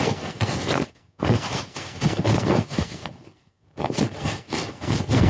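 Clothing foley made with Krotos Reformer Pro's jacket foley preset: fabric rustles and jacket movement, played back as several irregular bursts with short pauses between them. The bursts are driven by a spoken count, and none of the voice comes through.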